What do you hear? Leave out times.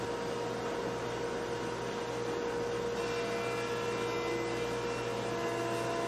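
Jointer running with its dust collection as a cherry board is passed over it: a steady machine drone with a constant hum-like tone.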